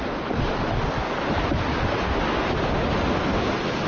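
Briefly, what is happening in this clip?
Rushing whitewater of a class II–III creek rapid, a loud, steady rush heard from a kayak running through it, with a few low thumps.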